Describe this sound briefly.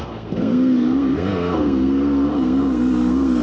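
Enduro motorcycle engine under load, revving up and down as the throttle is worked while riding across a steep slope. Its pitch keeps rising and falling.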